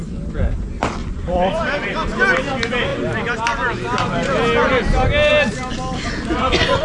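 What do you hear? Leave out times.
Baseball players' voices calling out and chattering across the field, in short shouts.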